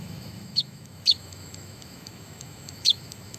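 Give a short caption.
White-headed munia chirping.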